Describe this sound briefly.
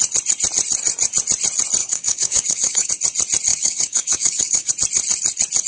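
Crickets chirping.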